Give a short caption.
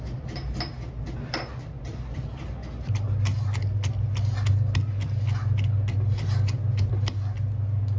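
Cashew nuts being pounded in a green marble mortar with a marble pestle.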